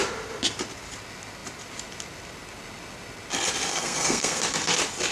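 Knife slicing through packing tape on a cardboard box: a few light clicks of the blade on the box, then, past the middle, a scratchy, crackling rip of rapid clicks lasting about two seconds as the tape is cut.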